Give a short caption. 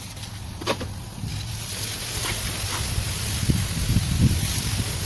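Garden hose spray nozzle hissing in on-and-off bursts as water is sprayed onto whitewall tires.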